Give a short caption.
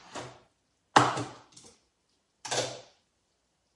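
Scattered knocks and clinks of metal cookware: a spoon striking a stainless steel saucepan and pots being handled on the stovetop.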